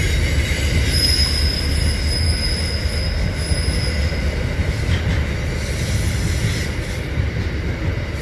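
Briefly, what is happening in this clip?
Diesel-hauled freight train passing.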